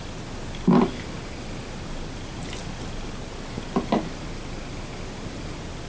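A few short soft clicks and taps from a metal tablespoon and a plastic soy sauce bottle being handled over a plastic bowl as soy sauce is measured out by the spoonful: the loudest about a second in, a quick pair near four seconds.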